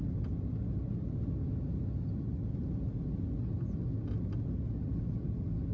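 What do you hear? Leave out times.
Airliner cabin noise: a steady low rumble of jet engines and rushing air heard from inside the aircraft, with a few faint clicks.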